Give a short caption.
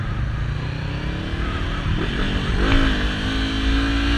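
A few light clicks.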